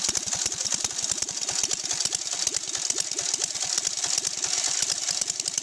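Home-built air-cooled V-twin motorcycle engine idling, a quick, slightly uneven run of sharp exhaust pops, about seven a second, from its short open exhaust pipes.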